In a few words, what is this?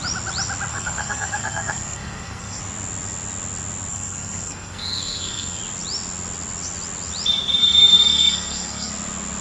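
birds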